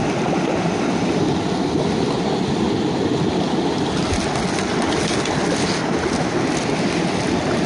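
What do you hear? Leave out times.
Small shallow stream running over rocks in a steady rush of water, with a few brief clicks and rustles now and then.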